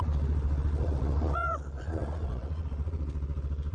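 A short, very loud test-tone beep, then wind rumbling hard on the microphone of a moving motorcycle with the engine running underneath. A brief high call sounds about one and a half seconds in.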